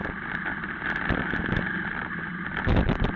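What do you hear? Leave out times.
Loud wind noise on the microphone from riding a motorcycle at speed.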